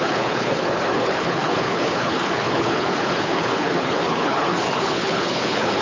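Steady machinery noise of an automated electric-motor stator production line: an even rushing hiss with a constant thin high whine, and a couple of faint clicks about four and a half seconds in.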